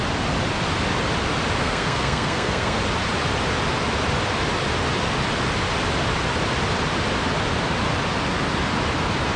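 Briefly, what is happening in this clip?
Waterfall on a river: a loud, steady rush of white water pouring over wide rock ledges.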